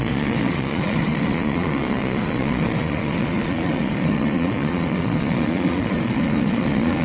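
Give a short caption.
Gas-fired heat cannon running steadily, its burner and fan blowing hot air onto stretch-ceiling film to soften it so the film can be stretched and tucked into the wall profile.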